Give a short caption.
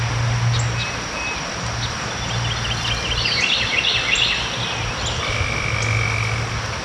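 Outdoor field ambience: scattered chirps and short pulsed trills from small wild animals.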